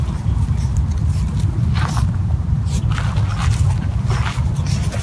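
A French bulldog puppy making a handful of short sounds as it moves through clover, over a low steady rumble.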